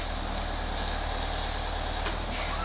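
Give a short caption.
Diesel engine of a Case 580 Super K backhoe loader running steadily and loudly while its rear backhoe arm digs.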